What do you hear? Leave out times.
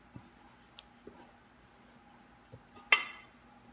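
Hands working flour and water into dough in a stainless steel bowl: soft scraping and rustling of the dough.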